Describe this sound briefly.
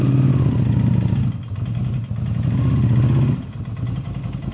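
Motorcycle engine running just after a cold start.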